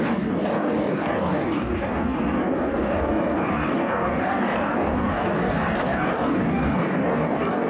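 Loud, steady jet noise from a MiG-29 Fulcrum's twin Klimov RD-33 turbofan engines at high power as the fighter climbs steeply overhead.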